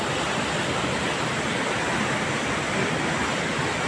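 Waterfall plunging into a rocky pool: a steady rush of falling water.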